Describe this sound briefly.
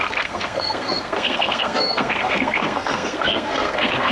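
Horses splashing as they wade through a shallow stream, a continuous run of splashes.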